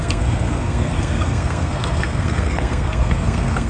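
A 2020 Ford F-250's 6.2-litre gas V8 running steadily at low speed as the truck rolls slowly past, with scattered small crackles from tyres on gravel.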